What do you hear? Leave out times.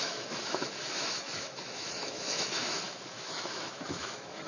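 Rustling and handling of tools and parts at a workshop bench.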